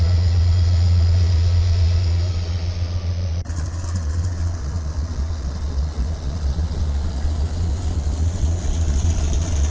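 A Norfolk Southern diesel locomotive running past with a deep, steady engine throb. About three seconds in it cuts suddenly to a CSX diesel locomotive passing, its engine rumble joined by rail and wheel noise that grows louder toward the end.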